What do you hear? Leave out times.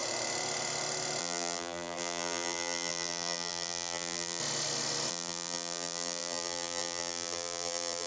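Auto-Motion Motioncat TC650E CNC wood lathe turning a baseball bat blank: the spindle and cutting head run steadily while the cutter shaves the spinning wood into chips.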